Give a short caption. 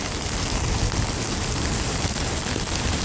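Wood fire burning, with a steady hiss and scattered sharp pops and crackles from the burning logs.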